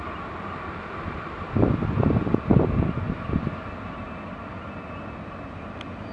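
EU07 electric locomotive pulling a passenger train away slowly, its machinery giving a steady hum with a held tone. Low rumbling buffets of wind on the microphone come and go about one and a half to three and a half seconds in, the loudest part.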